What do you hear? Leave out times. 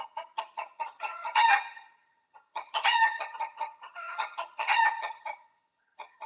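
A chicken clucking.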